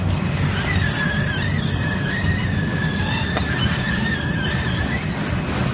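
Packaging-line belt conveyor running with a steady low hum. A thin, steady high whine comes in about half a second in and stops around four and a half seconds in.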